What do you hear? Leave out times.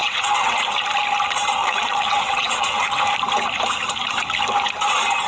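Water running from a garden hose and splashing onto a plastic toy airplane and wet sand, a steady rushing splatter. A steady high hum sounds behind it.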